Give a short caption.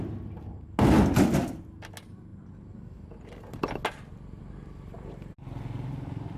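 A hammer pounding on the steel of a 1999 Daewoo mini truck's cargo bed.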